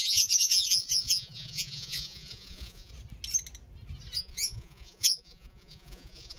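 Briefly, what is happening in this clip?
A flock of Fischer's lovebirds calling: a constant stream of short, sharp, high chirps that come thickest in bunches, with many birds overlapping.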